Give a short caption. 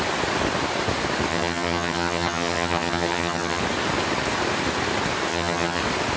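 Heavy rain falling steadily on forest foliage and ground.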